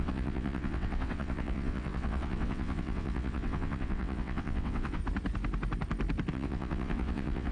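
Helicopter rotor chopping steadily: a rapid, even beat of blade thumps over a low drone.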